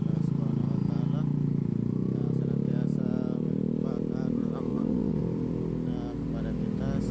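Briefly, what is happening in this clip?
Motorcycle engine running as it rides through town traffic, its pitch rising and falling with speed, with other traffic around.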